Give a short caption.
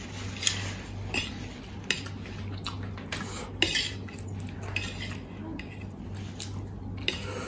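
A fork clinking and scraping on a plate as noodles are eaten, in scattered short clicks.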